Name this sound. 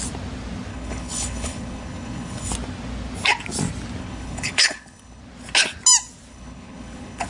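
puppy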